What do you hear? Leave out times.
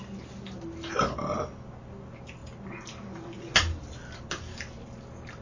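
Eating sounds: chewing and slurping of noodles, with scattered clicks of a metal spoon and chopsticks against dishes.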